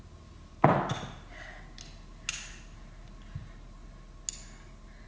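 Magnetic plastic rods and steel balls of a magnetic construction toy clicking and clacking together as they are handled and snapped on. There is a louder knock about half a second in, then several short, sharp clicks.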